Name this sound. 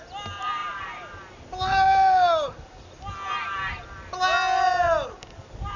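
human voice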